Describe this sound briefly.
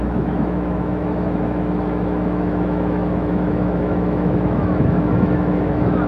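Engine of the mobile starting-gate car growing steadily louder as it approaches with the field lined up behind it, over a steady electrical hum.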